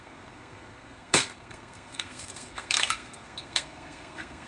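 A BB gun firing once, a single sharp crack about a second in, followed by a few quieter clicks and rattles and one more short sharp click near the end.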